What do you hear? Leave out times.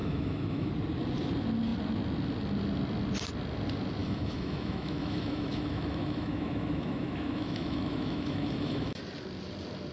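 Steady indoor room noise, a low hum and hush with faint voices in the background.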